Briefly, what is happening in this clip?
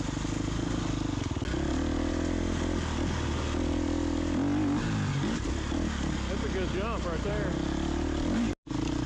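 Off-road dirt bike engine running and revving up and down as it is ridden over trail, loud and continuous.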